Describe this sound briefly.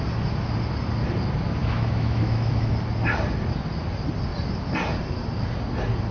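A steady, high-pitched drone of insects over a low, steady hum.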